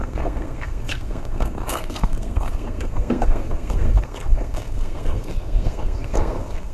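Close-miked chewing of a person eating with her hands: wet mouth sounds with many short, irregular crunchy clicks, along with fingers mixing food on a steel plate.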